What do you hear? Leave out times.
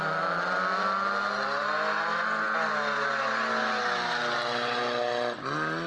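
Wreck-race cars' engines revving hard as they race past.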